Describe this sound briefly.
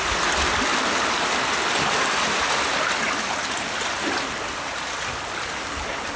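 Small waves washing and sloshing into a rocky tide pool between barnacle-covered boulders: a steady watery hiss with irregular low rumbling underneath.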